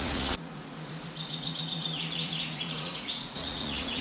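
A steady hiss cuts off suddenly about half a second in. Then small birds twitter faintly in quick, high chirps and trills, over a low steady hum.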